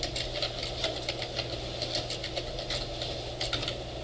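Typing on a computer keyboard: a quick, uneven run of quiet key clicks, several a second.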